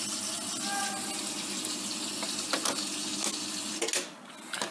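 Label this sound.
washing machine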